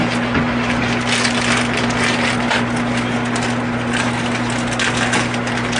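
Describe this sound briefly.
Scissors snipping and a plastic bag crinkling as a sealed bag of breading mix is cut open, with scattered small crackles and clicks over a steady low hum.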